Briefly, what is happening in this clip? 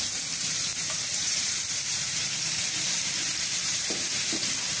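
Boondi frying: drops of besan batter falling through a perforated ladle into hot oil and sizzling steadily in the pan. A few sharp clicks stand out now and then.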